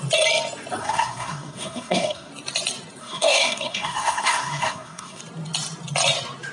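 Oreo biscuits snapped by hand, the pieces dropping and clinking into a stainless-steel mixer-grinder jar; a handful of sharp crackles and clinks spread through, with quieter handling noise between.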